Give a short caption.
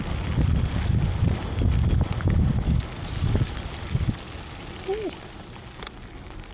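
Wind buffeting the microphone of a bike-mounted camera on a road bike ridden through heavy rain, over a steady hiss of tyres on wet road.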